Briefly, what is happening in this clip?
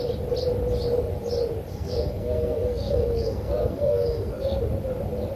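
Birds chirping: many short, high calls repeated irregularly, over a steady, slightly wavering hum.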